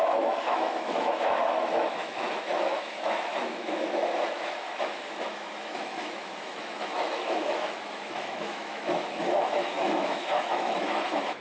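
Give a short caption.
High-pressure washer lance spraying water onto a car's bodywork and wheels, a dense hiss that rises and falls in level.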